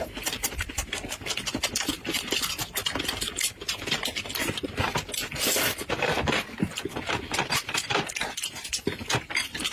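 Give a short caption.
Eating sounds of two people: close chewing, lip smacks and crisp crunching, with small clicks of chopsticks against plates, in a steady run of short clicks and crackles.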